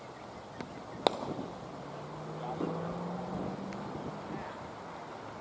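Open-air background noise with a low steady hum through the middle and one sharp knock about a second in, with a couple of fainter clicks.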